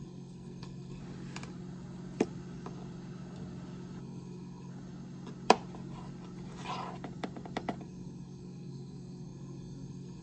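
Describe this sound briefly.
Kitchenware being handled over a steady low hum.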